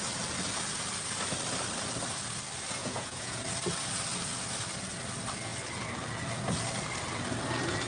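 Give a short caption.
Shark Rotator upright vacuum running with a steady high hiss as it sucks up small hard debris from carpet. The bits crunch and rattle up through it in a constant stream of clicks.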